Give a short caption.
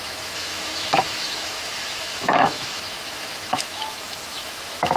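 Railcar wheels clacking over rail joints.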